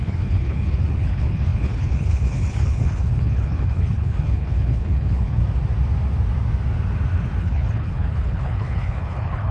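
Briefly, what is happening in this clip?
Boeing 787-8 airliner on final approach, its jet engine noise building to a loud hiss and whine as it comes in low overhead, the whine falling in pitch as it passes.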